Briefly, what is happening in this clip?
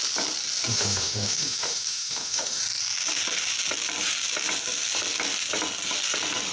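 Sliced shallots sizzling in hot oil in a metal frying pan, with a spatula scraping and tapping the pan as they are stirred and sautéed. The sizzle starts suddenly as the shallots go in.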